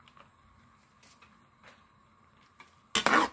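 Metal spatula scraping and knocking against a pan while stirring squid in a vinegar and soy sauce liquid: one longer scrape about three seconds in, then a short knock just after. Before that it is mostly quiet, with a few faint ticks.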